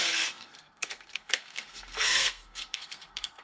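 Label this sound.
cordless drill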